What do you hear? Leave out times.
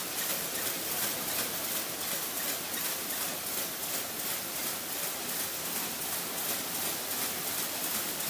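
Automatic mini-cone forming machine running at production speed.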